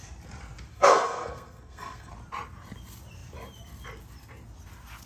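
American bully (XL pitbull) puppies play-fighting with their mother: a dog gives one loud bark about half a second in, followed by several short, soft yips and whimpers.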